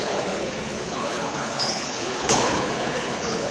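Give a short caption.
Table tennis ball in a rally, making sharp clicks at irregular intervals as it strikes the paddles and the table.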